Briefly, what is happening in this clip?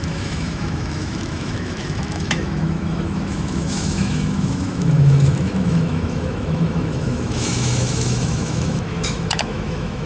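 Steady sizzling hiss of food cooking.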